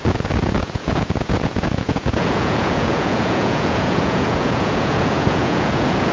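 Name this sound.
wind noise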